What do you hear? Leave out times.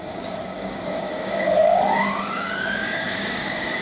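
Belt-driven spoked pulley and its drive running up to speed.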